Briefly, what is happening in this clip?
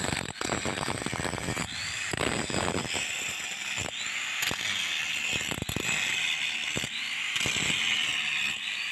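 Electric angle grinder grinding steel at the hub of a cement mixer's belt pulley, where the bearing has failed: a steady high whine with rough chatter as the disc bites.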